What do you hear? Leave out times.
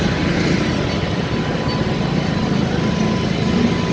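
WAG9 three-phase electric freight locomotive drawing slowly closer as it departs with a rake of empty wagons. Its running noise and a low hum grow steadily louder.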